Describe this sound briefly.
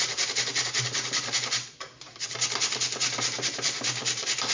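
Half a cucumber, skin on, being rubbed back and forth on the fine side of a metal grater: quick, even rasping strokes.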